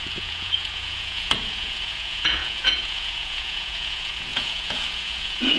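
Shredded chicken filling sizzling in an aluminium pot, a steady hiss, while a silicone spatula stirs it, with several short knocks.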